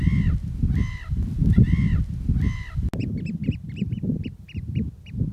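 Wild birds calling over a low rumble of wind on the microphone: four evenly spaced calls that rise and fall in pitch, then, after a cut, a quick run of short high piping notes.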